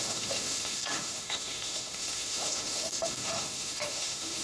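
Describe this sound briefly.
Diced vegetables sizzling in hot oil in a non-stick kadai, stirred with a wooden spatula that scrapes and knocks against the pan at irregular moments.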